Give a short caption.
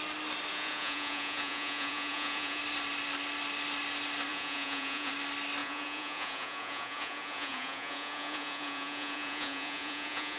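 Countertop blender running steadily, grinding lentils and green chillies with a little water into a smooth batter.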